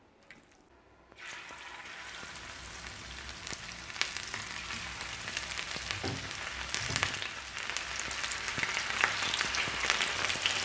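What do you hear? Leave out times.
Chicken drumsticks frying in hot oil in a pan.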